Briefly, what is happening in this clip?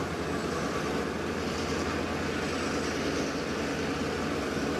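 A pair of EMD GP38-2 diesel locomotives running with their two-stroke diesel engines in a steady drone as they move a train of freight cars.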